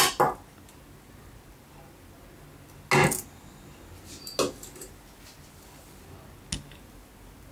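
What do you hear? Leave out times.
Metal ladle knocking against a ceramic serving bowl and a steel pot as curry is ladled out.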